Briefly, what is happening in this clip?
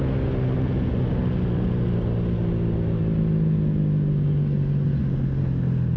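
Small motorcycle engine running while the bike is ridden, heard from the rider's position.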